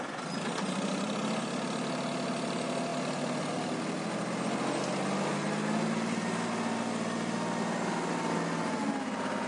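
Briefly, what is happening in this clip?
Tractor-mounted combine harvester's diesel engine running steadily under load while stuck in mud.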